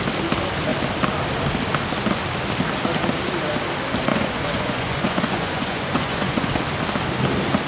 Jourdain, Paris, France - Rain and thunderstorm [Jourdain]
Paris.
Orage entendu depuis le 3eme étage d'un immeuble.Pluie qui tombe dans une petite rue.
Rain and thunderstorm heared from the 3rd floor window .